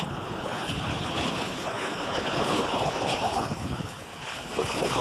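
Surf washing onto a sandy beach, a steady rushing wash, with wind buffeting the microphone.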